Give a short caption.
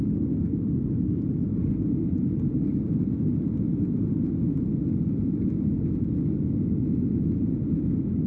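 Steady low rumble of jet engines and rushing air inside the cabin of a Boeing 737 airliner climbing after take-off.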